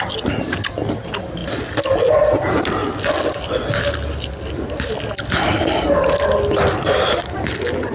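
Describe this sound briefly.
Close-up wet mouth sounds of a man eating rice and pork curry by hand: chewing with many sharp, moist clicks and smacks throughout.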